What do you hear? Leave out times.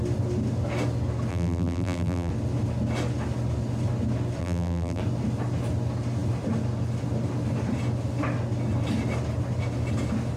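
Samsung front-load washing machine running with a single wet towel in the drum: a steady motor hum as the drum turns, with scattered soft knocks as the towel tumbles.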